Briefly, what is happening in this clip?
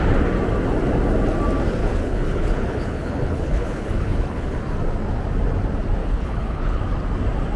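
City street ambience.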